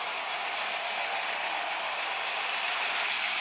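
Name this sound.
car engine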